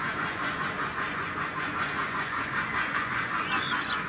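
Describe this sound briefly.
H0-scale model goods wagons rolling past on the track, a steady fast rattle of small wheels on the rails. A few short chirps sound over it now and then.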